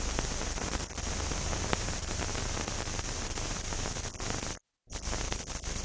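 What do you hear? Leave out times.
Steady hiss and low hum of a silent film transfer, with no sound from the scene itself.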